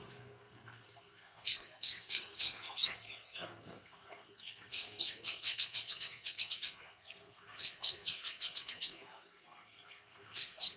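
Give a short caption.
Male brown-throated sunbird (wiceh) singing in full voice.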